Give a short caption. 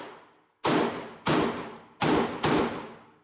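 Gunshots at a shooting range: twelve shots in two strings of six.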